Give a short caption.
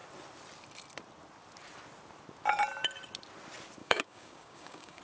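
Camp handling noises: a few sharp knocks and clicks.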